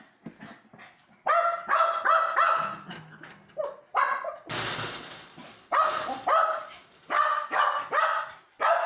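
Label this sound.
dog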